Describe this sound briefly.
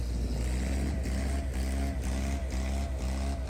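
Large tractor engine running steadily at a constant speed.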